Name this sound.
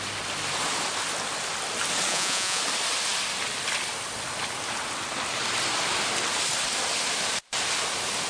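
ocean waves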